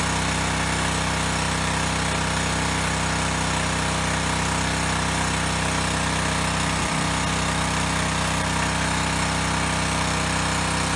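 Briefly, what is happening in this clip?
Power Fist 1-inch gas water transfer pump's small engine running steadily at full speed while pumping water through the hose.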